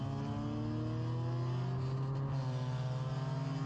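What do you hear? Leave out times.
In-cockpit sound of a Strictly Stock Mini race car's engine running hard under racing throttle.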